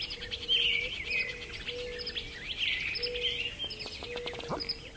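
Small birds chirping: short calls repeated over and over, with a faint steady low hum in broken stretches beneath them.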